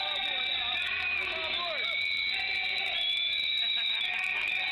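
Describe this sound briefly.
Many whistles blown continuously by a crowd, several shrill tones overlapping and shifting, with voices underneath.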